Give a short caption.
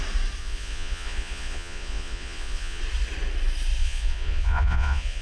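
Wind rumbling on a pole-mounted action camera's microphone while a snowboard slides and carves over groomed snow, its edge scraping in repeated swells of hiss, with a couple of short knocks from the board.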